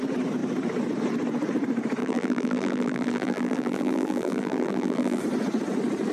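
Formation of Mi and Ka military helicopters flying overhead, their rotors making a steady, rapid beating chop.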